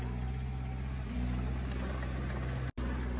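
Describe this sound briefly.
Diesel engine of a Komatsu D20P bulldozer running steadily under work, its low drone easing slightly a couple of times.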